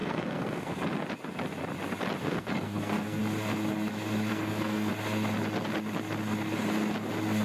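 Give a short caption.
A de Havilland Canada DHC-6 Twin Otter's turboprop engines powering up for takeoff.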